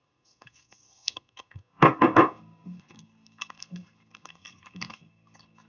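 Three quick knocks about one and a half seconds in, as trading cards are knocked against a tabletop, then faint clicks of the cards being handled over a faint low hum.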